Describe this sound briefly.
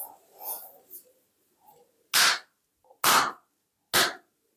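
Open hand slapping a man's bare back in percussive massage of the back muscles.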